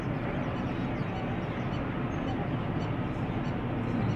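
Steady rushing background noise with no distinct events, the open-air ambience of the high outdoor spot where the scene is filmed.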